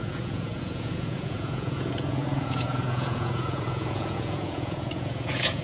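A motor running steadily with a low, even hum, and a thin high-pitched whine joining about half a second in. A few faint clicks come near the end.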